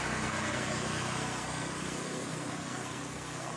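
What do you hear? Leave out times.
An engine running.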